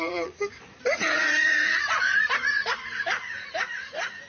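A person laughing: a wavering laugh at first, then a run of short rising laughs about two a second that grow fainter toward the end.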